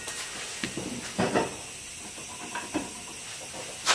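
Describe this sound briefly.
Light knocks and clicks, a few scattered ones, as hands handle a scooter's front wheel and axle area.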